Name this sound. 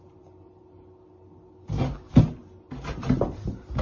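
dog on board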